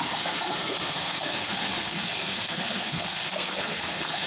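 Water running steadily into a watering pool, a continuous trickle.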